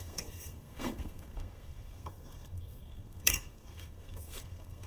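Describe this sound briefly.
Spaghetti being eaten with metal forks from plates: chewing and slurping, with scattered sharp clicks of forks on plates, over a steady low hum.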